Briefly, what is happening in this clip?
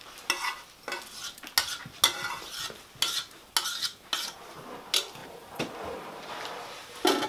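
A spoon scraping and knocking against a metal cooking pot as food is dished out into bowls.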